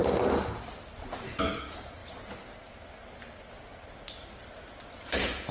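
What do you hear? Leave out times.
Scattered knocks and thumps of hands-on work on a van roof, as solar panel cables and connectors are handled around aluminium-framed panels.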